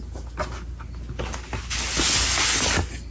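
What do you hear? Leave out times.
Paper inner sleeves and a cardboard gatefold record jacket rustling and sliding against each other as a vinyl record is pulled out by hand.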